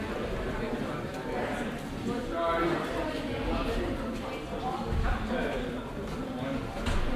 Im Hörsaal Zentrum der Universität.
Der Klang von Studentenstimmen, die im Vorraum der Hörsäle auf die Vorlesungen warten.
Inside the auditorium center of the university.
Projekt - Stadtklang//: Hörorte - topographic field recordings and social ambiences